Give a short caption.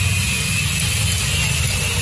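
Steady low rumble of workshop background noise, with a few faint light clicks of a hand tool working on the AC compressor mount.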